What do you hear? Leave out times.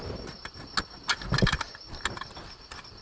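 Crickets chirping in a steady, fast, high trill, over scattered knocks, clicks and rustles of camping gear being handled.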